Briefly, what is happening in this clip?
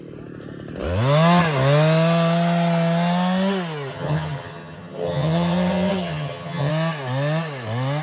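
Large two-stroke chainsaw cutting into a tree trunk, revved to full throttle in short bursts several times, with quick blips of the throttle in between. It drops to a steady idle for a long stretch.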